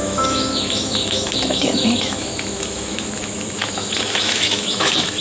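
Small birds chirping in quick, falling calls over a steady high-pitched insect drone. A few light clicks come near the end.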